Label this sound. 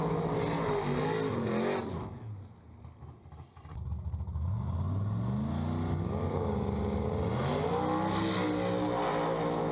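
drag car engine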